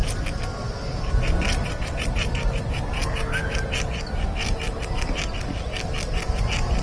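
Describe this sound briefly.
A squirrel gnawing on a nut held in its paws: a fast run of dry scraping clicks as its teeth shave down the shell, coming in clusters with short pauses.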